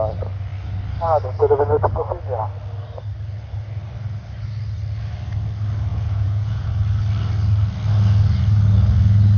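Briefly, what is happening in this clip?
SAAB B17A's Pratt & Whitney Twin Wasp radial engine at take-off power.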